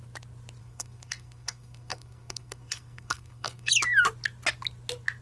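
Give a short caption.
Budgerigar chattering: a quick downward-gliding chirp.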